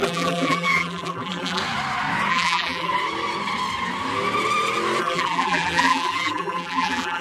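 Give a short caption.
Cars doing donuts: tyres squealing in a long, continuous wail that wavers up and down in pitch, over engines revving hard.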